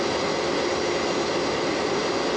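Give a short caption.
JNR Class DD51 diesel-hydraulic locomotive, with twin V12 diesel engines, idling steadily close by during coupling.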